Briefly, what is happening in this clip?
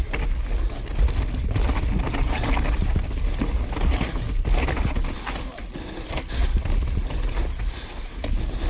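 Mountain bike descending a rough dirt forest trail, heard from a camera riding on the bike: knobby tyres on dirt and roots with frequent clatters and rattles from the bike, over a heavy rumble of wind on the microphone.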